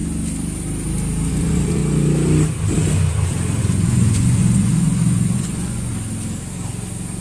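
A motor engine running, its low hum shifting down in pitch about two and a half seconds in and growing louder through the middle before easing off.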